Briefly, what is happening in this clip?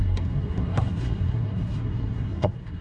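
Large cleaver chopping through tuna flesh into a wooden chopping block, about ten sharp chops at irregular intervals over a steady low rumble.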